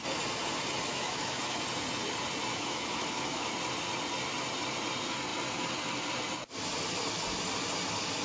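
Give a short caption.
Large sawmill band saw running steadily while cutting a teak beam, a dense even noise with no clear pitch.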